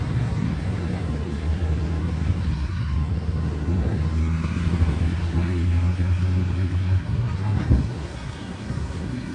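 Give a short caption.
City road traffic.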